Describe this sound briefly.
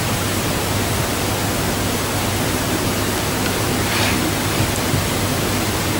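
Steady faint hiss of room tone and microphone noise.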